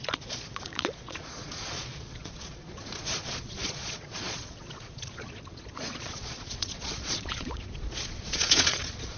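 German Shepherd nosing and pawing at a stick half-buried in sand: faint scuffs and small clicks, with a louder rustling rush a little before the end.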